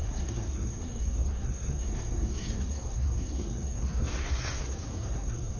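Steady, high, unbroken chirring of night insects such as crickets, over a low steady hum, with a brief rustle about four seconds in.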